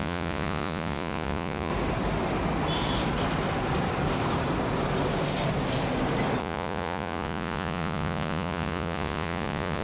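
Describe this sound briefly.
Steady road traffic from a busy highway, vehicles passing with a heavier low rumble at times.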